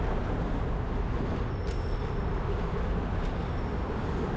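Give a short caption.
Road traffic noise heard from a moving bicycle: a steady rush of wind and tyre noise on the camera microphone mixed with the engines of cars, buses and lorries.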